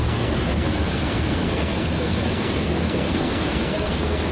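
Freight cars of a manifest train rolling past on the rails, a steady, even rumble of wheels and cars.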